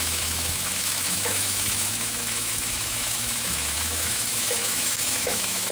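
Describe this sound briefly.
Pork medallions on a gas grill's griddle plate and bacon-topped asparagus in a pan sizzling steadily over the burners.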